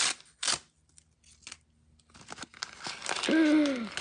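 Foil blind-bag pouch being ripped open in two quick tears, then crinkling as the opened foil is handled and a small box is pulled out. A brief voice sound comes near the end.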